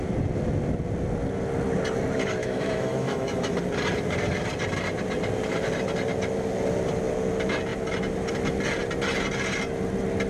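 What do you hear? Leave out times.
Go-kart engine running at low, fairly steady speed, its pitch slowly rising and falling, as a kart with a broken throttle linkage is pushed back to the pits.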